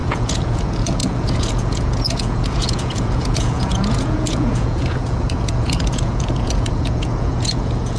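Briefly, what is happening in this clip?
Ratchet strap being worked by hand: a run of irregular metallic clicks from the ratchet buckle and pawl, with rattling of the metal hardware, as the strap is tightened to pull a snapped wooden post back upright. A steady low hum lies underneath.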